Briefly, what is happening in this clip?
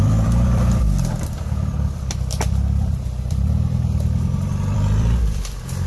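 Engine of a mud-covered, Jeep-bodied off-road 4x4 revving in repeated bursts as it crawls over roots and fallen branches, rising and falling several times. A few sharp cracks are heard between the revs.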